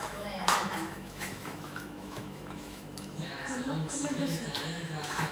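Low voices talking quietly, with one sharp click a little over half a second in.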